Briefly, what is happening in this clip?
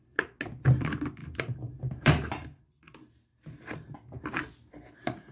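Plastic top cover of a sealed maintenance-free car battery being pried off with a screwdriver: irregular clicks, cracks, knocks and scraping of plastic.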